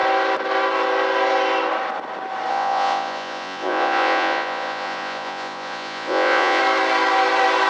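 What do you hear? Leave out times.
Kansas City Southern diesel locomotive horn sounding five chord blasts, the last four in the long-long-short-long grade-crossing pattern, the final long blast dipping slightly in pitch as the locomotive passes. It gives way to the steady rumble and clatter of coal hopper cars rolling by.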